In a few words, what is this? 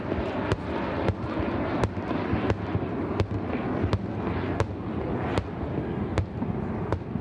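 pyrotechnics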